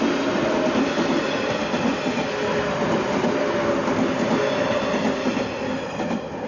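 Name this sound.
train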